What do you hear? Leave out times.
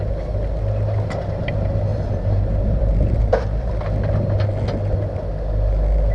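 Boat's twin outboard motors running steadily under way, a low rumble that swells and eases slightly, mixed with water wash. A few sharp clicks and knocks of gear on the boat stand out.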